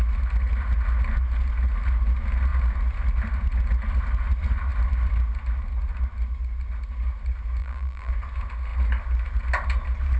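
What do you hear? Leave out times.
Four-wheel-drive vehicle driving along a rough dirt track, heard as a steady low rumble of engine, tyres and body vibration.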